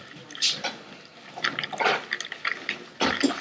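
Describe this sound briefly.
Milk pouring from a plastic jug onto a paper bowl of ring-shaped oat cereal: a faint, uneven trickling and splashing.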